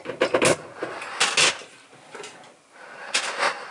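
Water splashing and copper pieces clattering as a gloved hand rummages in a water-filled quench pipe and lifts out a clump of freshly cast copper. The sounds come as several short, faint bursts, the loudest about half a second and one and a half seconds in.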